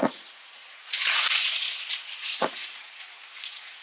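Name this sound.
corn plants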